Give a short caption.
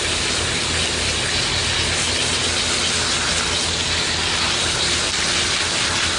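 Garden hose spray nozzle jetting a steady hiss of water against the pleats of an Intex paper pool filter cartridge, washing the dirt out of it.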